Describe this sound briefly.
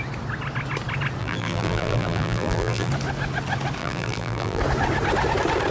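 Feral rock pigeons flapping in to land and pecking at a pile of mixed seed on bare ground, with wingbeats and beak clicks.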